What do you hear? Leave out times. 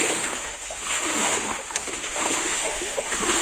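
Shallow stream water splashing and sloshing around an inflatable float.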